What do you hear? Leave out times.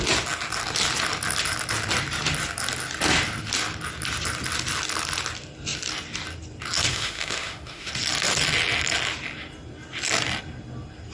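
Plastic wrapping and cardboard crinkling and rustling irregularly under a cat's paws as it bats at a dangling string toy.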